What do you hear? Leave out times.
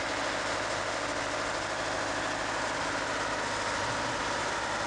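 Heavy engine idling steadily with an even, unbroken running sound.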